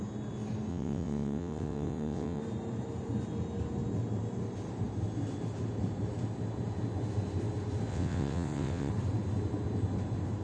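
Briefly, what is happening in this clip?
Siemens Combino Plus tram running, with its traction motors whining over a low rumble of wheels on rail.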